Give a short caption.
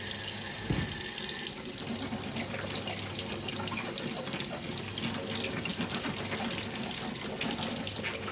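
Kitchen mixer tap running into a stainless steel sink.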